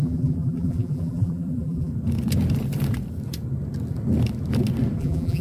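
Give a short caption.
Steady low rumble of a car driving, heard from inside the cabin.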